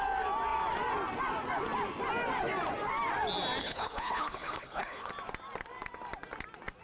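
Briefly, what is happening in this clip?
Football crowd and sideline players shouting and cheering together during a play, many voices over one another.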